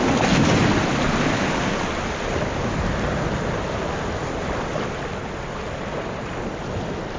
Soundscapes > Nature
AMBIANCE mer cailloux et petit bouillon - sea
Ambiance de la mer proche cailloux, gros plan, petits bouillons - shore, seaside, waves, ocean, stones field-recording, soundscape, couple ORTF
atlantic, coast, field-recording, ocean, proximity, sea, seaside, shore, soundscape, stones, water, waves